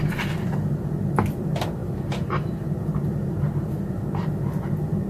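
Knife cutting raw chicken thighs on a plastic cutting board: scattered light taps and clicks of the blade against the board, over a steady low hum.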